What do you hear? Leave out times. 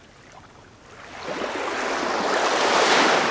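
Ocean surf.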